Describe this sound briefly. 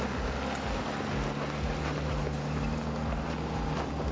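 A 4WD ute's engine running steadily at low speed as it crawls down a steep, loose shale track, with wind buffeting the microphone.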